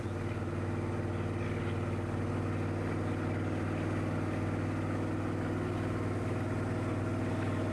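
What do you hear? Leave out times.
Motorboat engine running steadily under way, heard from on board over the rush of the wake.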